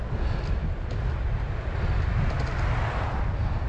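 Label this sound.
wind noise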